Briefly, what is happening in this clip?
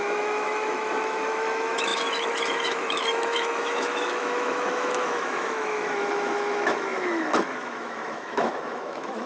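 A car driving, heard from inside the cabin: steady road and engine noise with a held whining tone.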